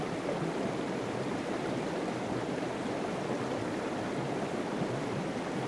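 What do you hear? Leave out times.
Running water of a stream spilling over small waterfalls: a steady, even rush with no breaks.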